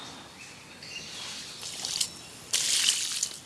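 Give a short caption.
Water splashing and sloshing in an aluminium pot with a wire handle as it is filled from the river and carried.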